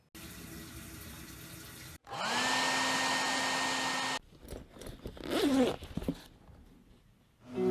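Hand-held hair dryer switched on, its motor whine rising and settling into a steady blowing rush for about two seconds, then cut off suddenly. A faint steady hiss comes before it and a fainter wavering swish follows.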